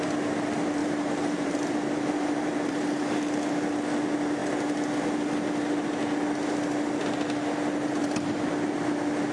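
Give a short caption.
Large auto tool change CNC router running.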